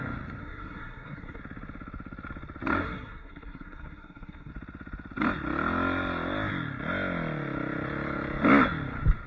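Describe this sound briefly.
Suzuki RM-Z450 dirt bike's single-cylinder four-stroke engine revving up and down over and over under throttle, with clattering from the bike.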